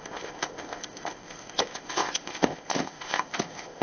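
Scattered clicks and light knocks of gloved hands working a valve cover section and hoses out past the wiring harness in an engine bay.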